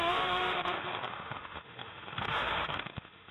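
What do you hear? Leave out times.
Racing superbike engine heard onboard at high revs, its pitch rising and falling through the gears and corners.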